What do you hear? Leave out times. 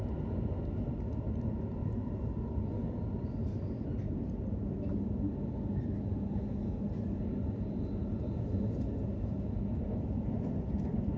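Hokuriku Shinkansen train running at a steady pace, heard inside the passenger cabin: an even low rumble with a faint hum, no distinct events.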